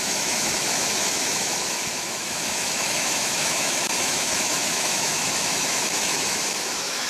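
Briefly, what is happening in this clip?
Loud, steady rush of river whitewater pouring over rocks in a rapid.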